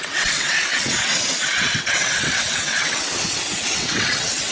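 Handheld water spray nozzle sending a steady hissing spray of water onto wet soil and stones.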